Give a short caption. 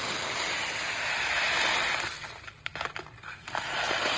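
Dried yellow lentils pouring from a plastic packet into a plastic storage container: a steady, grainy rattling hiss of grains.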